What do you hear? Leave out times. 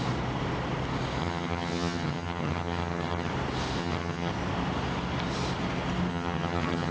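A vehicle engine running steadily at idle, a low even hum, over outdoor traffic noise.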